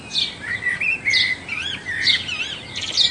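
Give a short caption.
Garden birds chirping and singing, a steady run of many short high chirps and trills.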